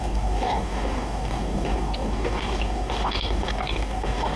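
Close-miked chewing of a mouthful of sushi roll: soft wet mouth clicks and smacks, coming thicker a little after three seconds in.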